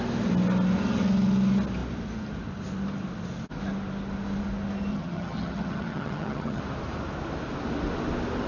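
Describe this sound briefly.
Street traffic noise: a steady hum of passing and idling motor vehicles, with an engine drone that comes and goes.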